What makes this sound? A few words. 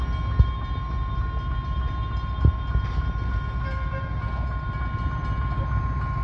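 crossing alarm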